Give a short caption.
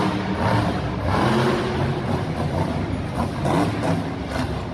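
Monster truck's supercharged V8 revving hard, its pitch climbing and dropping again and again as the truck accelerates and launches off the dirt jumps.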